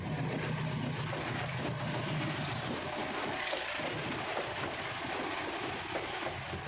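Container freight train rolling past at speed: a steady, loud rush of wheels on rail, with a passenger train passing on the next track partway through.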